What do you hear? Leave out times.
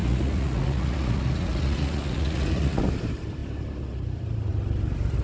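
Motorcycle engine running in slow stop-and-go traffic, under a heavy, steady low rumble of road and wind noise on the rider's camera.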